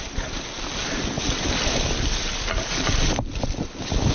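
Dry leaf litter and loose flat stones scraping and crackling under a person sliding on his seat down a steep slope, with a few knocks of stones and a low rumble on the microphone.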